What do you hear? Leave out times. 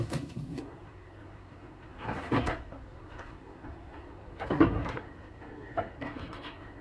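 Irregular knocks and bumps from a cat climbing on top of an open wooden door.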